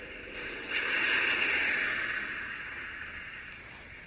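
A rushing whoosh of air from Space Shuttle Atlantis gliding unpowered at about 320 mph on final approach. It swells about a second in and slowly fades, and is heard through a phone's speaker.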